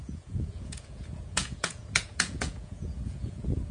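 Plastic casing of an electric mosquito racket being fitted back together by hand: a quick run of five sharp clicks about one and a half seconds in, over low handling bumps.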